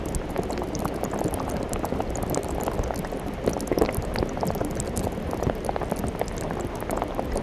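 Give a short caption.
Soft slime being squeezed and stretched by hands: a continuous stream of small wet clicks and pops.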